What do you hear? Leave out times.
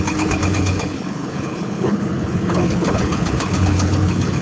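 Diesel engine of a Zoomlion ZE490EK-10 ripper excavator running under load while it works its ripper through limestone.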